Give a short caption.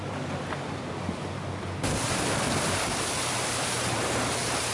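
Speedboat engine running steadily under a rush of wind and water.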